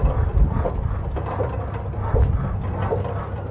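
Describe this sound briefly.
Antique flywheel stationary gas engines running, a regular rhythmic mechanical beat over a low rumble.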